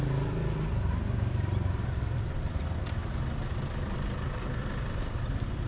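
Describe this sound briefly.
Small motorbike engines running slowly with steady road and wind rumble.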